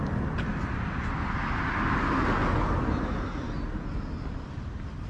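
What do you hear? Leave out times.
Road traffic: a steady low engine hum for most of the time.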